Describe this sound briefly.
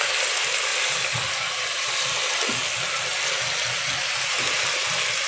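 Fresh green mussels sizzling in a pot on sautéed garlic, onion and tomato: a steady frying hiss.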